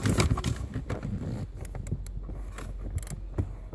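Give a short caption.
Irregular small clicks, taps and scrapes of a 7 mm socket being worked onto and turning small screws by hand, with hands brushing the plastic footwell trim.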